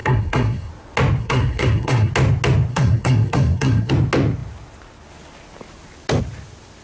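Claw hammer driving nails into a wooden soffit board: three blows, a short pause, then a fast even run of about a dozen blows at roughly four a second, and later one single blow.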